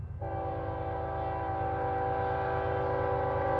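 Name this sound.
freight train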